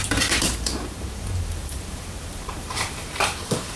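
Tarot cards being handled and laid on a table: a few quick soft taps and slides of card stock in the first second, then a few fainter ticks near the end.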